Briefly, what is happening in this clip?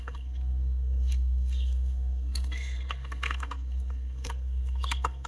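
Irregular small clicks and crinkles of a fine nylon mesh straining bag being squeezed and twisted by hand, wringing oil out of blended fig-leaf pulp, over a steady low hum.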